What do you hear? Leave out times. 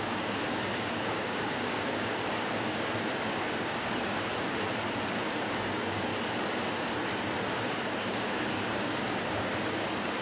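Waterfall rushing steadily.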